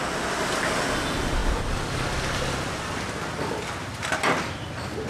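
Steady street noise of passing traffic, with a brief clatter about four and a half seconds in.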